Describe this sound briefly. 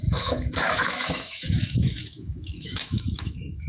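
Dry twigs crackling and snapping as they are broken and pushed into an earthen cooking hearth, with scattered sharp clicks and a few dull knocks.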